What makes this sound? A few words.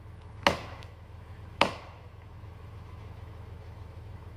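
chainsaw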